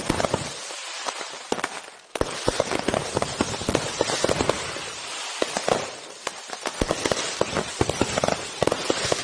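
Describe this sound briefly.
Fireworks display in full barrage: aerial shells and mines bursting in rapid succession, a dense stream of bangs and crackle.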